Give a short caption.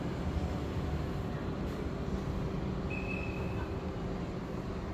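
Tour bus running, a steady engine hum and road noise heard from on board amid city traffic.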